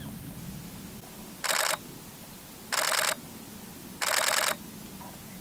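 DSLR shutter firing in continuous burst mode: three short bursts of rapid clicks, each under half a second, about a second apart.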